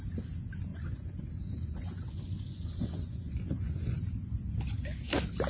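Steady high-pitched insect chirring over a low background rumble, with a few small knocks and one sharp, loud knock a little over five seconds in as a fisherman in a boat handles his line.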